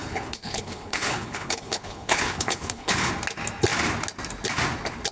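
Flamenco dancer's footwork: runs of sharp heel and toe stamps on the stage boards.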